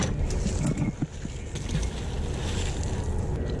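Wind buffeting a body-worn camera's microphone, a steady low rumble, with a few light knocks and rustles of handling scattered through.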